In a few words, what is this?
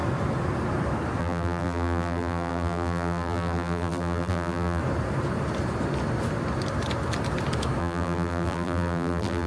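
airplane cabin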